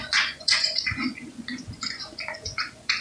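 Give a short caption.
Cat chewing raw meat.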